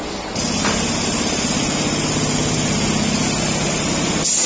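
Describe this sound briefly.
Steady workshop hum.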